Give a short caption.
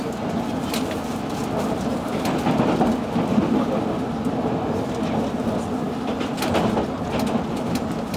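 Metropolitan line Underground train running through the sub-surface tunnels, heard from inside the carriage: a loud, steady rumble with occasional sharp clicks from the wheels and track.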